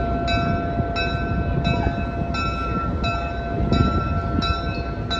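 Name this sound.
train bell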